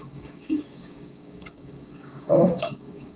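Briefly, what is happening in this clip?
A person eating fish by hand.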